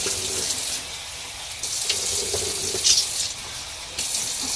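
Kitchen tap running into a sink as vegetables are rinsed under the stream. The sound dips twice, about a second in and again near the end, as the flow is broken.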